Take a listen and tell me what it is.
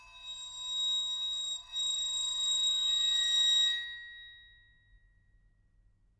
Sound effects > Other
Bowing metal newspaper holder with cello bow 4
scary, atmospheric, effect, fx, metal, eerie, bow, horror